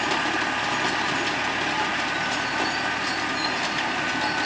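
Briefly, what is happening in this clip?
Tractor engine running steadily while it pulls an IMAC 7580 RB40-45 potato harvester at work, a loud, even mechanical noise with faint steady whines.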